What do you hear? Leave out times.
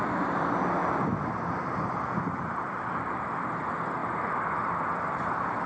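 Jet airliner engines running as the aircraft passes: a steady rushing noise with faint whining tones that slowly slide in pitch.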